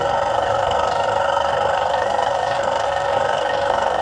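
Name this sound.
machine whine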